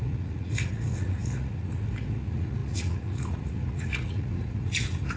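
A person chewing and biting into instant noodles and a slice of luncheon meat close to the microphone, with short clicks scattered through and the sharpest about five seconds in, over a steady low hum.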